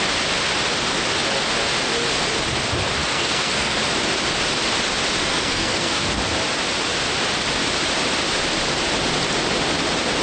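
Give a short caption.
Severe thunderstorm: heavy wind-driven rain makes a steady, loud hiss, with strong wind gusts the speaker puts near 50 mph.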